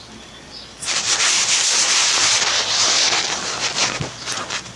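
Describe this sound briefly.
Rubbing and rustling noise, like a hand or object brushing over carpet close to the microphone.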